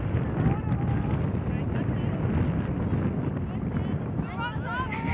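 Wind buffeting the microphone with a steady low rumble, over faint distant voices from the field; a voice calls out near the end.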